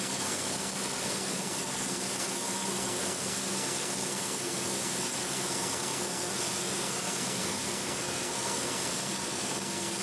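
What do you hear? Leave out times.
Plastic sheet extrusion line running: loud, steady machinery noise with a constant low hum and a few steady higher tones that never change.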